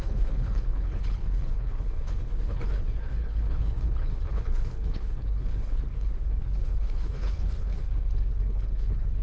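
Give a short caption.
Open-top double-decker bus under way, heard from the top deck: a steady low rumble of engine and road noise, with wind buffeting the microphone.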